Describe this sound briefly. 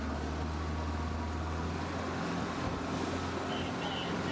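Small tour boat's motor running steadily under way, a low hum over the rush of water and wind.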